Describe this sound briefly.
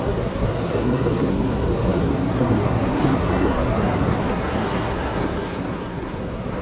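Ocean surf breaking and washing up a stony beach, a continuous rushing that swells and ebbs as each wave comes in.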